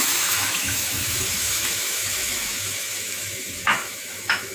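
Water poured into a hot pan of masala-fried mushrooms hisses and sizzles, the sizzle fading over a few seconds. Two sharp clicks come close together about four seconds in.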